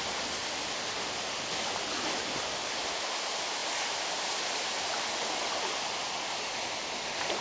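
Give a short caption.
Steady rush of flowing water, unbroken throughout.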